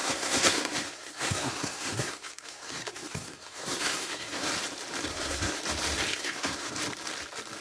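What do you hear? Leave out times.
Clear plastic wrapping film crinkling and rustling as it is handled and pulled off a box, in irregular surges.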